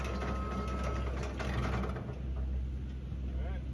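Genie GS-2032 electric scissor lift driving across pavement, its electric drive giving a thin steady whine that drops out a little over a second in, over a steady low rumble.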